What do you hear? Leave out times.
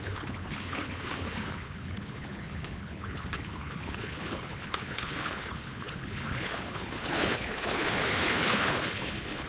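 Thick wagyu sirloin steak sizzling on a wire grill over charcoal.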